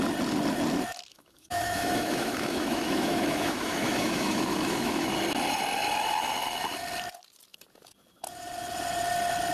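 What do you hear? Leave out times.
Milling machine drilling and boring out a chimney hole in a metal locomotive smoke box: the spindle runs with a steady whine over cutting noise.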